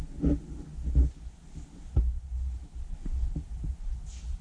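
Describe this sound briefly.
Irregular dull thumps and low rumbling close to the microphone, with a few sharper clicks, as a puppy scampers on carpet around a floor-level camera.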